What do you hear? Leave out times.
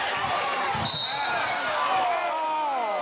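Live basketball game in a gymnasium: a ball bouncing on the hardwood floor with a few sharp strikes, amid constant crowd and player voices and shouts echoing in the hall.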